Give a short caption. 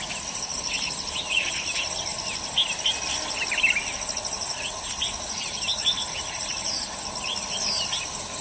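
Insects trilling steadily in high, even bands.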